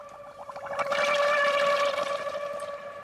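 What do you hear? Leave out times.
Aquaphon, a large water-filled glass bowl, sounding a sustained tone with overtones and a fast fluttering wobble.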